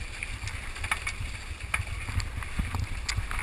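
Mountain bike clattering and knocking irregularly as it rides down a rocky trail, under a steady low rumble of wind on the microphone.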